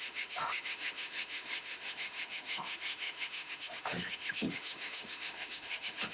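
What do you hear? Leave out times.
Knocks and thumps on a fiberglass boat hull and trailer as a man clambers down off the bow.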